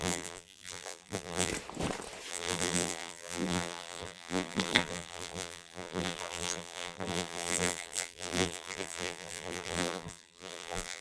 me pulling things out of a large backpack repeatedly to simulate removing some sort of item from a cloth container. recorded at my desk.